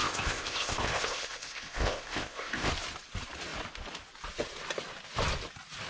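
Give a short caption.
Backpack and clothing rustling as a large backpack is taken off and handled, with dull thumps and knocks scattered through.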